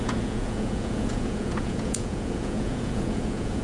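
Steady low room hum with a few soft clicks and one sharper tick about two seconds in.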